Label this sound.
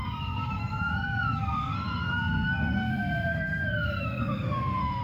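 siren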